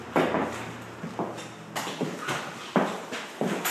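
Footsteps on a hardwood floor: a series of uneven knocks, roughly two a second.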